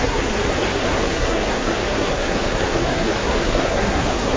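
Gulf of Mexico surf breaking and washing up the beach: a steady, unbroken wash of waves with no single crash standing out.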